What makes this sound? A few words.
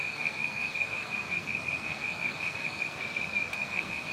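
insect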